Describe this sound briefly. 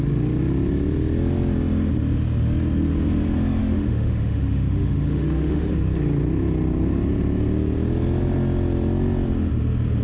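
Adventure motorcycle engine running while riding, its pitch rising and falling again and again as the throttle opens and closes, over a heavy low rumble of wind on the microphone.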